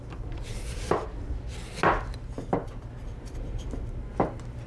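Chef's knife slicing an onion on a wooden cutting board: a few sharp knocks of the blade against the board, roughly a second apart.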